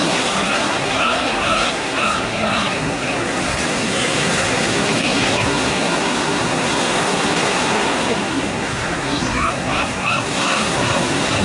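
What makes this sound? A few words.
ocean surf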